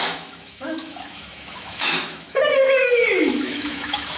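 Two short splashes of water, about two seconds apart, as people wade and work in shallow water; right after the second, a voice calls out in a long cry that falls in pitch.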